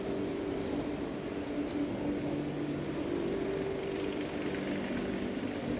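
Steady mechanical hum, a few held tones over a constant wash of noise.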